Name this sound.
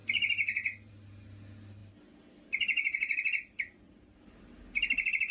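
bulbul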